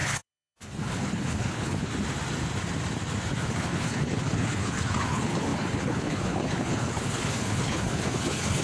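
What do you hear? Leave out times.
Street traffic.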